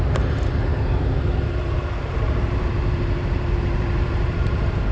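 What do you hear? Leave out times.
Truck engine idling steadily close by, an even low hum with a steady tone over it.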